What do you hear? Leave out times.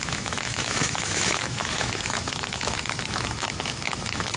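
Rain falling on flooded field water and grass: a steady, dense crackle of many small drops.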